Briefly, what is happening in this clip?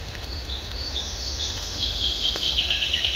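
Birds singing.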